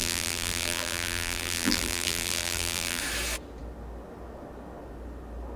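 Bathroom sink tap running steadily into the basin, then shut off abruptly a little past halfway, leaving a low hum.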